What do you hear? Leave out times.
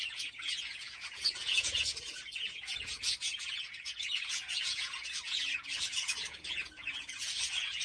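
A flock of budgerigars chattering and warbling, a dense run of fast chirps.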